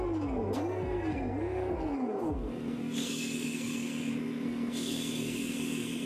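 Simulated engine sound from the RC car's sound module, idling and then revved three times in quick succession, each rev rising in pitch and falling back to idle. After that it idles steadily.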